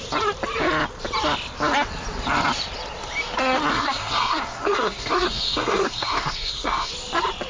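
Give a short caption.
A flock of ducklings peeping while they and adult ducks peck seed off the ground, with many quick clicks of bills throughout.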